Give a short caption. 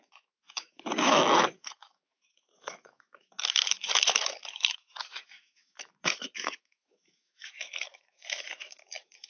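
Clear plastic zip-top bags crinkling and rustling in irregular bursts as food is taken out of a soft-sided cooler and handled.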